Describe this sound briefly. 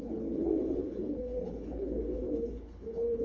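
Iraqi pigeons cooing, a low coo repeated over and over, from a male displaying to a female.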